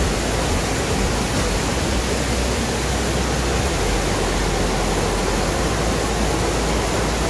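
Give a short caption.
Steady rush of a rocky mountain stream cascading over small falls and pools.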